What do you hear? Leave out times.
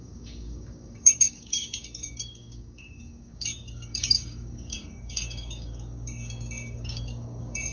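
Glass wind chime with hanging glass rings, discs and beads on copper wire, the glass pieces striking each other in irregular clusters of bright, high, ringing clinks.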